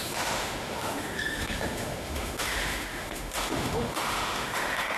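Badminton rally: sharp racket strikes on the shuttlecock, four of them roughly one and a half seconds apart, with brief squeaks of shoes on the court floor. Crowd applause starts to swell near the end.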